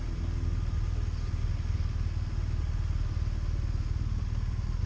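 Touring motorcycle riding at low, steady road speed: a continuous low engine rumble mixed with wind noise on the bike-mounted camera.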